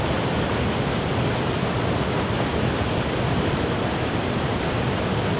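Waterfall: white water pouring down a rocky cascade, a steady, even rushing.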